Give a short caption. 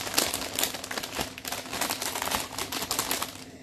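Plastic packets of diamond-painting drills crinkling and rustling as a strip of sealed bags is handled and folded up, unevenly.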